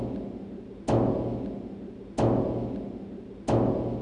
Sound effects > Other
Hollow metal slap
Slapping a hollow metal sculpture in a park